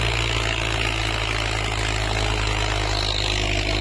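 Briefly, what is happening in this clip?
Tractor diesel engines, one of them a Kubota, running hard under heavy load as two tractors pull against each other in a tug-of-war, making a steady low drone.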